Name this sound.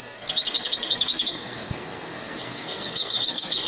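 songbird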